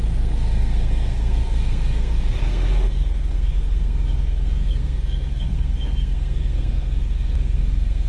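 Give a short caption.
Sailboat's inboard engine running steadily as the boat motors in under autopilot, a low rumble.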